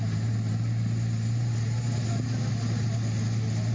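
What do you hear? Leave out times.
A vehicle engine running with a steady low hum, under the noise of passing road traffic.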